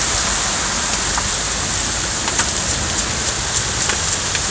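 Heavy rain pouring down in a storm: a steady, loud hiss of rainfall with scattered sharp drop ticks.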